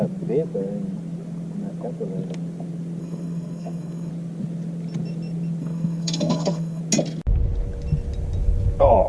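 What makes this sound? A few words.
boat motor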